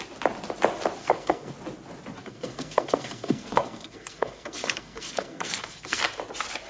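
Hasty handling of books at a shelf: books pulled out and pages flipped quickly, an irregular run of paper flaps, rustles and light knocks, busiest near the end.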